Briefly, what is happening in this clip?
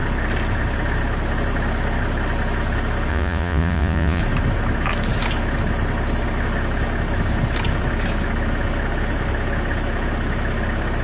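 A vehicle engine idling steadily, with a few faint clicks.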